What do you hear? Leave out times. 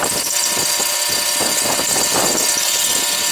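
Hand hacksaw cutting through a square steel bar held in a vise, the blade going back and forth in steady, repeated strokes.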